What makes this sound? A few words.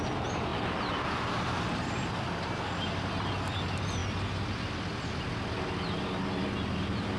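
ambient noise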